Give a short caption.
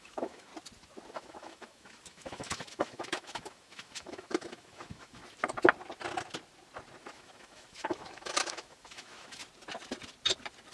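Irregular clicks, taps and knocks of clamps and wooden parts being handled and set on a workbench, with a little rustling between them.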